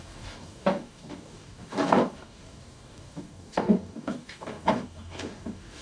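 A handful of short knocks and clunks of things being handled on wooden shop furniture, such as cupboard doors, drawers or items set down, spaced irregularly, with several close together about three and a half to four and a half seconds in.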